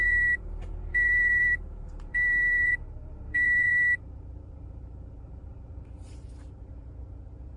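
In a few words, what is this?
car engine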